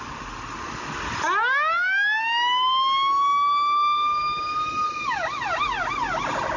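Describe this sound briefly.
Chicago fire engine's motor running as the rig pulls out.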